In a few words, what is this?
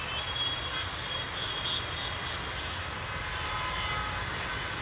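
passenger train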